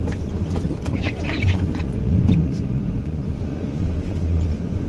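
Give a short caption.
Vehicle engine running at low speed, heard from inside the cabin as it creeps forward, a steady low rumble with scattered light clicks and knocks.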